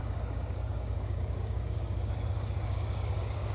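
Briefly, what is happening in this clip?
Volvo D13 inline-six diesel engine of a 2011 Volvo truck idling steadily, growing a little louder late on.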